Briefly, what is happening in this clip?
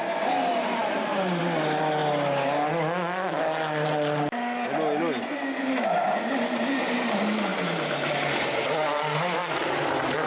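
Turbocharged four-cylinder World Rally Car engines driven hard at stage speed, one car after another. The engine note sweeps up and down repeatedly as they rev and change gear.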